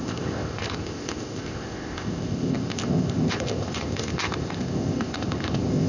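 Footsteps on gravel: irregular crunches and sharp clicks of stones underfoot, the loudest about a second in and again near the middle.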